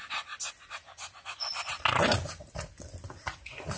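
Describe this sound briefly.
Two English bulldog puppies play-wrestling, breathing hard through open mouths.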